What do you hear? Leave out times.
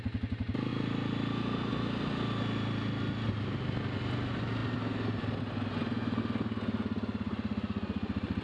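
ATV engine idling with an even pulse.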